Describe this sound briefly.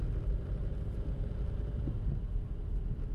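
A car being driven, heard from inside the cabin: a steady low rumble of tyres and engine.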